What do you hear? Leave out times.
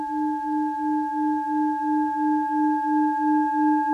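A singing bowl sustained by rubbing its rim.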